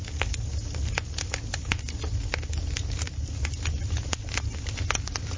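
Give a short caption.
Wood fire of burning logs crackling, with many irregular sharp pops over a steady low rumble.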